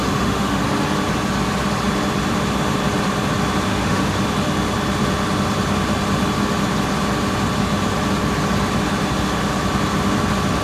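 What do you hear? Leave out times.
Cat wheeled excavator's diesel engine idling steadily.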